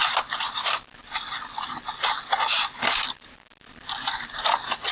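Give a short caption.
Construction paper rustling and crinkling in stop-start bursts as fingers tuck glued paper tabs into a paper snout.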